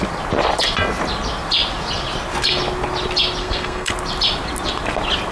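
Close-up eating sounds: ramen noodles being slurped and chewed in short repeated bursts, with a few sharp clicks of utensils against the bowl.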